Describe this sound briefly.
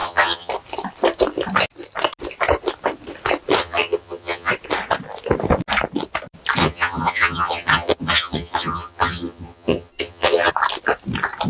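Close-miked mouth sounds of a person eating.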